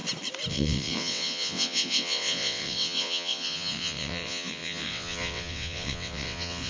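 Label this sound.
horse hooves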